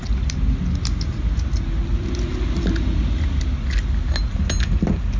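Small clicks and taps of Glock 17 pistol parts being handled and fitted together by hand during reassembly, with one sharper click about four and a half seconds in, over a low steady rumble.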